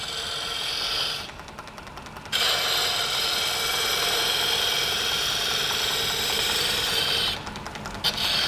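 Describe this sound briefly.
Wood lathe spinning a wooden workpiece while a hand-held turning tool cuts into it.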